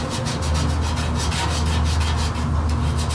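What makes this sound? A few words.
paintbrush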